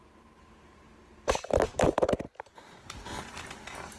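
A phone knocked over while recording: several loud thumps and knocks against its microphone, then rustling and scattered clicks as it lies and is handled.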